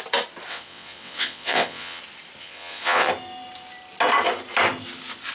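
Glass plates of a UV exposure frame being lifted apart and set down on a bench, giving about six separate sharp clinks and knocks. One, about midway, is followed by a brief ringing tone.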